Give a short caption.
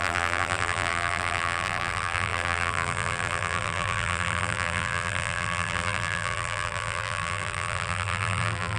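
Swaraj tractor's diesel engine running steadily under load as its steel cage wheels churn through flooded mud while puddling the field.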